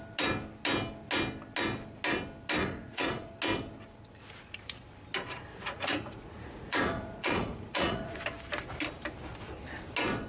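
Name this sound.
hammer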